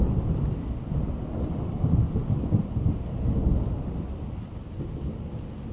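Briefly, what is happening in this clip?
Thunder rumbling.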